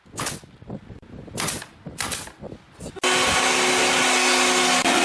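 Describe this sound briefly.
Pneumatic brad nailer firing several sharp shots into a pine corner joint.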